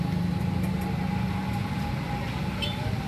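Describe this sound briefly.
Steady low engine rumble of road traffic, with a few small clicks.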